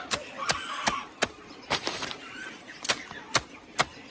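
A long kitchen knife chopping chunks of banana stem on a feed sack laid over the ground. The chops are sharp and even, about two a second.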